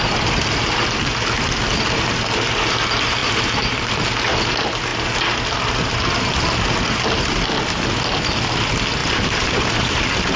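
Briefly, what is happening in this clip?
Fishing boat's engine running steadily with a low hum under a constant rush of wind and water, with a few brief knocks.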